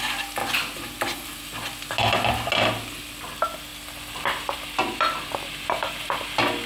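Olive oil with spices and garlic sizzling in a stainless steel pan while a spoon stirs and knocks against it. From about halfway, steamed chopped purslane is scraped off a plate into the pan, giving a run of quick clicks and scrapes.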